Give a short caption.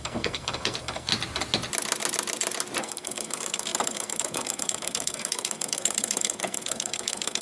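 Small red hydraulic bottle jack pumped by its handle, giving a fast run of clicks as it pushes the gas-charged shock up toward its lower mount on the suspension arm.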